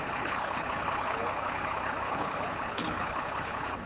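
Fire engine idling, a steady low engine hum under an even rushing hiss that cuts off sharply just before the end. A single short click about three seconds in.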